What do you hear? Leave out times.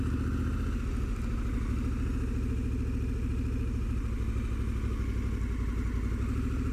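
Honda CRF1000L Africa Twin's parallel-twin engine running steadily under way.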